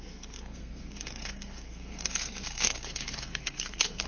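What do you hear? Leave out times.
Irregular crinkling and crackling close to the microphone.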